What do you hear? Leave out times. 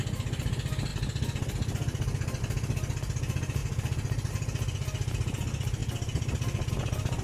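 Outrigger boat's engine running steadily under way, heard from on board, a loud, unchanging low drone.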